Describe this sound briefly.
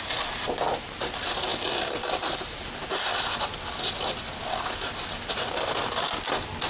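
Scissors cutting through folded paper: a run of faint, irregular snips and paper rustles.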